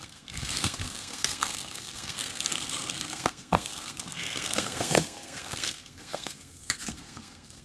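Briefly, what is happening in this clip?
Plastic wrapping bag crinkling and rustling as it is pulled off a boxed 3D printer, with cardboard packing inserts scraping and knocking.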